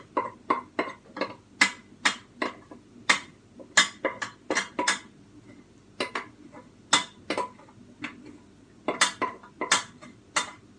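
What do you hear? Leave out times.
Kitchenware clinking and knocking as a pot is emptied out.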